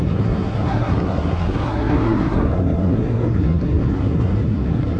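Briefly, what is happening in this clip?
Honda Talon 1000R's parallel-twin engine running hard at race speed, heard from the cockpit under a loud, steady rumble of wind and ground noise.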